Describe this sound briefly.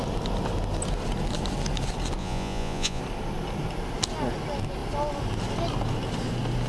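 Steady road and engine rumble heard inside a moving car's cabin, with occasional light clicks.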